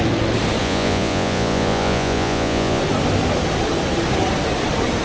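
Steady rushing hiss of a tall indoor waterfall, water sheeting down a multi-storey wall into a pool, with faint voices of people nearby.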